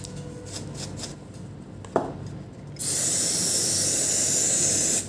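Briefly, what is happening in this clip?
Aerosol circuit cleaner hissing from a spray can onto a laptop motherboard. It comes in bursts.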